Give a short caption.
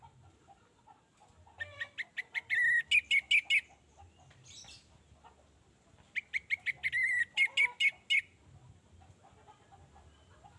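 Orange-headed thrush singing.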